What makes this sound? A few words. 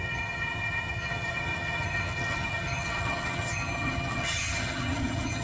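train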